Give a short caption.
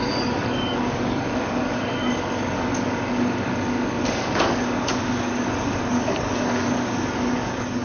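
SBB ICN tilting electric intercity train pulling into the station and slowing alongside the platform, its electric drive whining with steady tones over the running rumble.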